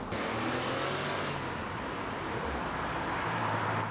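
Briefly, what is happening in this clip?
Volkswagen Polo driving by on an asphalt road: tyre and engine noise growing louder as it approaches.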